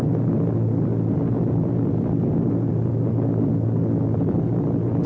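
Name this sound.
aircraft engine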